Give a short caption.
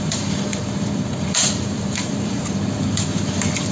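Leaf shutter of a Ricohflex twin-lens reflex camera, a Citizen shutter, being cocked and fired over and over.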